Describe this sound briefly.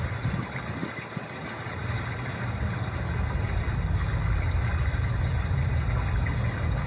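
Outdoor park ambience: a steady hiss.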